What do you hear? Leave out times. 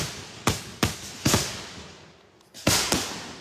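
Daytime aerial fireworks shells bursting in the sky with sharp, echoing bangs.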